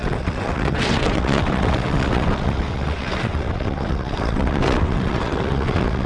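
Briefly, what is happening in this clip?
GhostRider wooden roller coaster train running at speed: a loud continuous rumble and rattle of the train on its wooden track, with heavy wind on the microphone and a few sharp knocks as the cars jolt along the track.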